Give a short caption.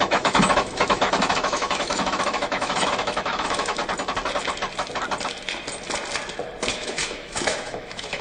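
Castle portcullis being raised.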